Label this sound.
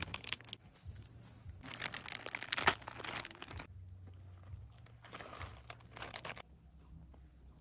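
plastic packet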